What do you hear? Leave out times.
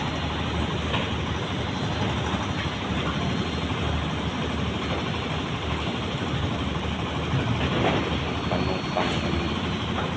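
Steady harbour background noise, a continuous rumble.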